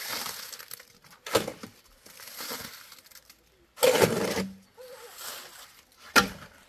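Steel shovel scraping and turning wet cement mix in a metal wheelbarrow. Gritty scrapes come between sharp knocks of the blade against the tray, about one and a half seconds in and again near the end, with a louder scoop and dump a little past halfway.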